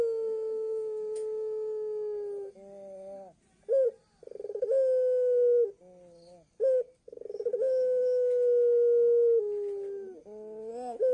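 Puter pelung, a domestic ringneck dove, giving long drawn-out coos, about four in a row. Each opens with a quick rattle, holds a steady note for one to three seconds and drops at the end, with short notes between calls.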